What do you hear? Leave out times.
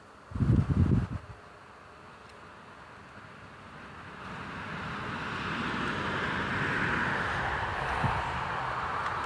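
Outdoor rushing noise.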